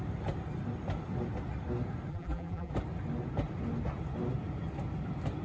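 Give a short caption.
Passenger train running along the line behind a diesel locomotive.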